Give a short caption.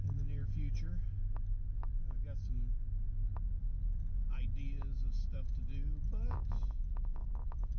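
Car cabin noise while driving: a steady low rumble of engine and road, with frequent small rattling clicks. A voice is heard on and off over it.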